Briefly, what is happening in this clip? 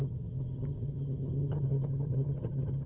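Tour speedboat's engines running hard at speed, a loud steady low drone mixed with rushing water, spray and wind crackling on the microphone.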